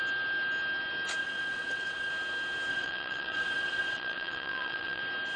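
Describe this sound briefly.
A steady high-pitched electrical whine over a low hiss, unchanging throughout.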